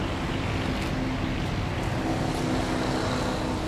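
Steady low engine hum from a motor vehicle, with a faint droning tone that comes through more clearly in the second half.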